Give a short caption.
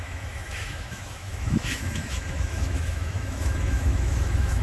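Amtrak passenger train rolling past at close range: a steady low rumble of steel wheels on the rails.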